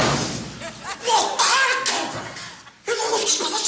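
A sudden thump of hands slapping down on a wooden desk just after the start, followed by laughter and wordless vocal sounds.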